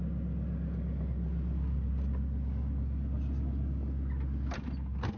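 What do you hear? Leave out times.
1968 Corvette's 327/350 small-block V8 with chambered dual exhaust idling steadily.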